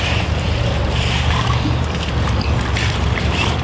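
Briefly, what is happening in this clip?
Water splashing and churning in a swimming pool as a man and a large dog wrestle, in irregular surges, over a steady low rumble.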